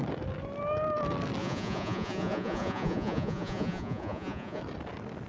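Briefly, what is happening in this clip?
Wind buffeting the microphone of a phone carried on a moving motorcycle, over steady road and vehicle noise.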